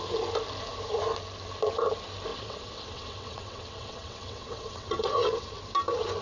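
Sliced onions sizzling in hot oil in a metal pot, stirred with a metal spoon that clinks and scrapes against the pot several times.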